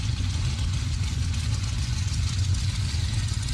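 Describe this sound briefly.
Hot rod and custom car engines running at low speed as the cars cruise slowly past, a deep steady engine throb under a constant hiss.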